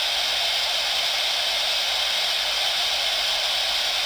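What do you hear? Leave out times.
Steady hiss of an FM ham radio receiver with its squelch open, tuned to the ISS downlink while the station is not transmitting; it comes in suddenly as the astronaut unkeys.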